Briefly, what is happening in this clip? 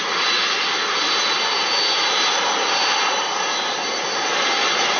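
Jet engines of a UPS Boeing 747 freighter taxiing past at low power: a steady rushing hum with a thin, high, even whine over it.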